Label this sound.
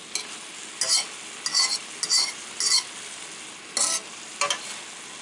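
frying pan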